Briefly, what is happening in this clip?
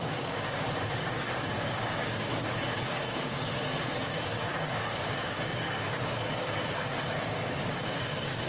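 ATR 72 twin-turboprop engines running close by, a loud steady engine and propeller noise.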